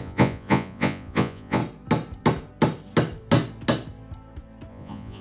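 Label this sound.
hammer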